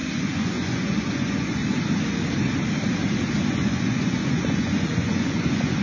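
Fast floodwater rushing through a street, a steady low rumbling rush of water with no let-up.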